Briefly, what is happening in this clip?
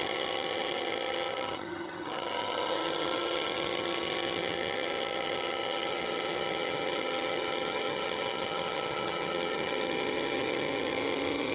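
Motorized bicycle's small engine running under way.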